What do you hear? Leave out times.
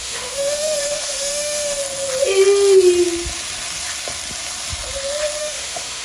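Basmati rice, vegetables and cooked chicken sizzling lightly in an oiled pan as they are stirred and turned with a silicone spatula.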